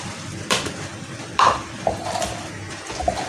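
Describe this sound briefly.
Kitchen knife and plastic bowl being handled on a wooden chopping board.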